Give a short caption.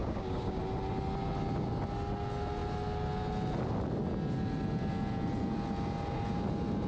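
Onboard riding sound of a Honda CBR250RR's parallel-twin engine on its stock exhaust, cruising at highway speed under heavy wind rush on the microphone.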